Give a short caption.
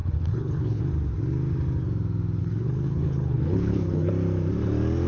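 2006 Ducati Monster 620's air-cooled L-twin engine pulling away and accelerating.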